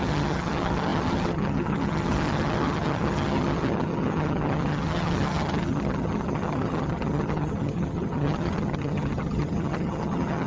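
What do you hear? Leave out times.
Steady wind rush on the microphone of a moving motorcycle, with the bike's engine running underneath.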